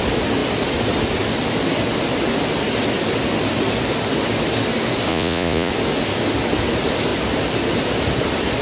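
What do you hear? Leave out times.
Steady rush of water from a small cascade spilling into a rocky river pool.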